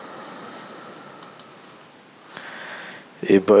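Two faint computer-mouse clicks in quick succession about one and a half seconds in, against quiet room tone, followed by a breath and a man starting to speak near the end.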